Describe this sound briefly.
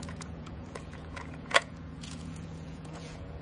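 Scattered small clicks and taps of a toy garbage truck's parts and bins being handled and moved.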